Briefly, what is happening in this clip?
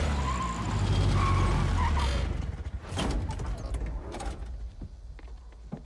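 A Volkswagen Vanagon van's engine running as it drives up and turns in, with brief tyre squeals.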